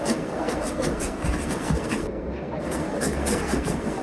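Handwriting on paper: quick runs of scratchy strokes, pausing for about half a second a little past the middle, then starting again.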